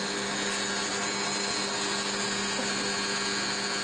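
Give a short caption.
Pen-style tattoo machine with a cartridge needle running steadily as it works ink into skin, a continuous electric hum.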